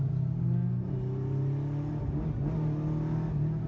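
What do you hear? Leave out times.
Drift car engine revving.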